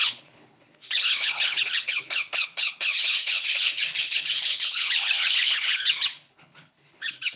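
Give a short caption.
A group of Alexandrine and rose-ringed parakeet chicks giving rapid, raspy begging calls in a steady chorus. The calling stops briefly several times, with short falling squeaky chirps in between.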